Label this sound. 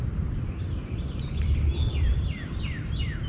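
bird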